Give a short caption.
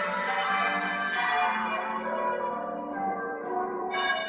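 Change ringing on the Washington National Cathedral's ring of ten tower bells, rung by hand with ropes: the bells strike one after another in continuous rows, their ringing overlapping.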